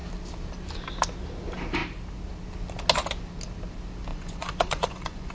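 Computer keyboard keys being pressed in short scattered clicks, a few at a time, over a faint low steady hum.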